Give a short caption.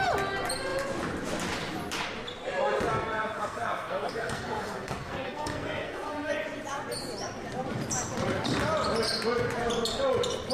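Basketball bouncing on a hardwood gym floor among voices of players and spectators, echoing in a large gymnasium.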